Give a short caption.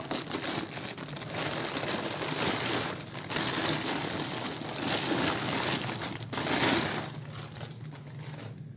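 Thin plastic bag crinkling and rustling as a trim router wrapped in it is lifted out and unwrapped.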